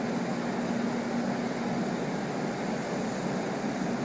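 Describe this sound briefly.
Rusich metro train braking into the platform.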